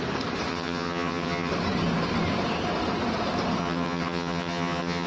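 Diesel engine of an AEC Routemaster coach bus running steadily as the bus moves past, a continuous low drone.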